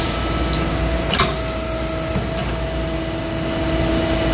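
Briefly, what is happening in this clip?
Hydraulic sheet-metal hardware-insertion press (PEMSERTER) cycling its ram onto a 3D-printed plastic louver forming tool to form a louver in 18-gauge stainless steel sheet. A steady hum runs throughout.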